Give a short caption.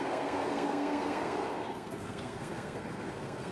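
Street trams running on their rails.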